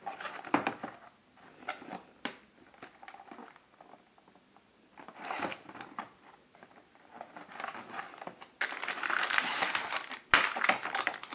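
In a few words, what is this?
plastic packaging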